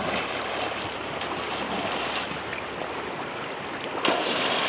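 Shallow stream water running steadily, with a short knock at the start and a louder rush of water noise from about four seconds in.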